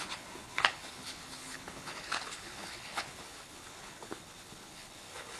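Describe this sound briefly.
A sheet of paper being handled and folded by hand on a tabletop: scattered rustles and sharp crease and tap sounds.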